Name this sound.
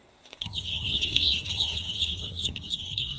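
chick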